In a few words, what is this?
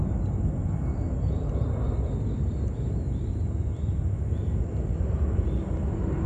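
engine noise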